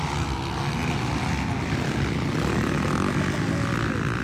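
Motocross bike engines running hard on the track, a steady drone with a higher whine rising in pitch as a bike revs in the second half.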